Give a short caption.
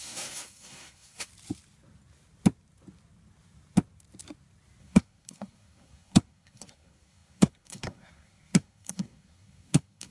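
DOF plastun knife chopping into a damp oak log.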